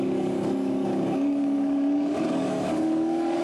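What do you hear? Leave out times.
Turbocharged 5.3-litre LS V8 of a rat rod mud truck running hard under load through a mud pit, its pitch stepping up several times as the revs climb.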